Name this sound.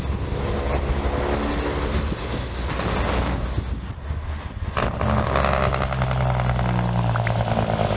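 truck engine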